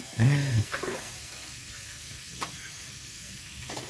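Food sizzling in a hot frying pan as it is stir-fried, a steady hiss, with one sharp click about two and a half seconds in.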